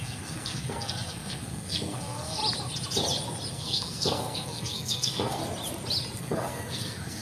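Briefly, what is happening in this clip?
Chickens clucking and small birds chirping in many short, scattered calls.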